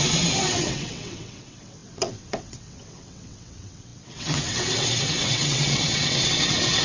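Mainline model GWR pannier tank locomotive and its wagons running on model railway track: a steady rumble and hiss of motor and wheels. It fades almost to silence about a second in, with two small clicks, then comes back suddenly near the middle and runs on steadily.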